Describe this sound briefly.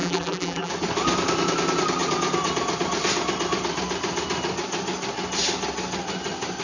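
CNY E900 computerized embroidery machine stitching, its needle running in a steady fast rhythm over the motor hum.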